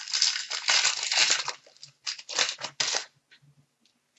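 Wrapper of an Upper Deck hockey card pack being torn open and crinkled in the hands for about three seconds, the last part in a few short separate crackles.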